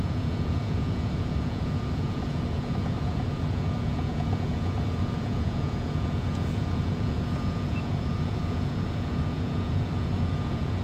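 Steady low machine rumble with a faint constant hum above it, unchanging throughout.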